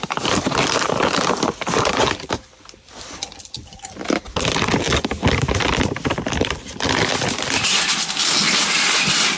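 A plastic trail-mix pouch crinkling and rustling as it is handled, in irregular bursts with a short pause about three seconds in, followed by softer rustling.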